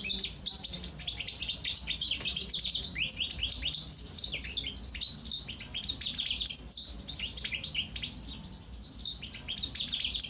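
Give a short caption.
Young European goldfinch starting to sing.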